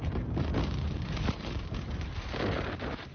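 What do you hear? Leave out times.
Wind buffeting the microphone of a phone held out on a moving motorbike, a loud rough rush over the bike's road noise.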